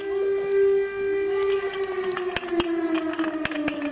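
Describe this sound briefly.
Civil-defence air-raid siren sounding outdoors.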